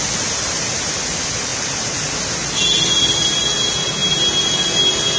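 Steady rushing noise of traffic in rain on a flooded road. About halfway through it grows louder as vehicles wade through the floodwater, with a steady high-pitched tone held over it.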